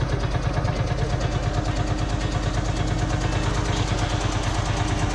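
Lanz Bulldog tractor's single-cylinder two-stroke hot-bulb engine running with a steady, even beat.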